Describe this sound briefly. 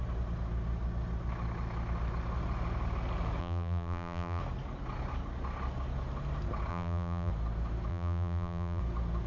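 Heavy diesel truck engine running steadily with a fast fine clatter.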